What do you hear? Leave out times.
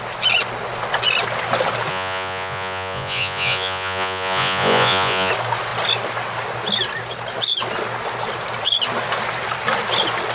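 Birds calling, short high chirps and squawks scattered throughout.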